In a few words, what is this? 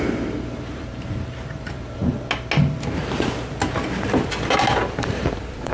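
clicks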